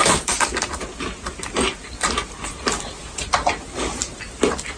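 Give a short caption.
A person biting into and chewing a croissant held in a paper wrapper.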